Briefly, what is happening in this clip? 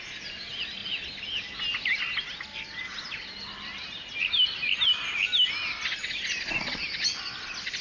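Several songbirds singing at once: overlapping chirps, whistles and short phrases.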